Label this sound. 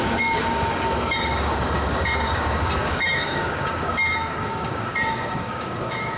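freight train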